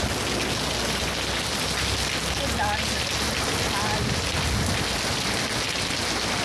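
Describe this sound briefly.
Heavy rain pouring down onto a paved street, a dense, steady hiss of downpour.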